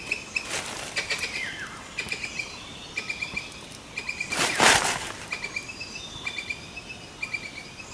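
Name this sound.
insect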